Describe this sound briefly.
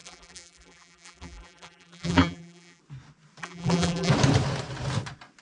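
Wooden boards being handled and set down on a wooden workbench: a series of knocks.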